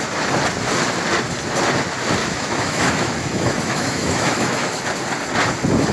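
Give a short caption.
Thunderstorm with heavy rain and strong wind gusts thrashing the trees.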